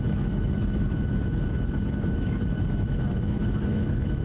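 Steady cabin noise inside a Boeing 737-700 on approach: the low rush of airflow and its CFM56-7B turbofan engines, with a faint, steady high whine over it.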